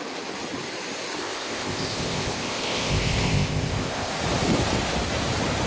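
Ocean swell breaking and washing white water over a rock ledge, building louder about two and a half seconds in, with wind buffeting the microphone.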